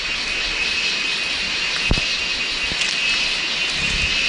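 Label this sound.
rain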